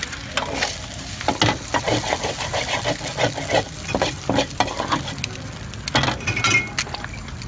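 A metal spatula scraping and clacking in quick, irregular strokes across a hot flat griddle, over the sizzle of frying oil.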